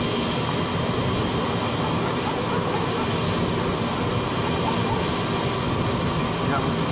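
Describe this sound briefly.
Steady, distant jet roar of a Tupolev Tu-154 tri-jet airliner descending on approach to land.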